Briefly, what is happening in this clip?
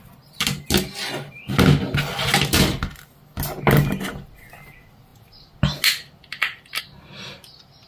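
Sprue cutters snipping plastic model-kit parts from the sprue, and the small plastic parts being handled and fitted together: scattered sharp clicks and snaps.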